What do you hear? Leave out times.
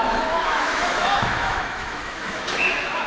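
Live ice hockey game sound in an echoing arena: players' shouts and calls, and knocks of puck and sticks against the boards.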